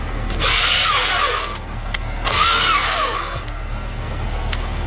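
Husqvarna T540i XP battery-powered top-handle chainsaw making two short cuts of about a second each, its motor whine falling in pitch through each cut.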